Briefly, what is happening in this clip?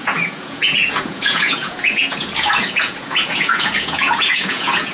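Four-week-old ducklings splashing and bathing in a bathtub.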